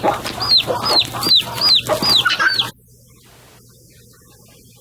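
Farmyard chickens: a high, falling call repeated about twice a second, with clucking beneath it. It cuts off suddenly about three seconds in, leaving near silence.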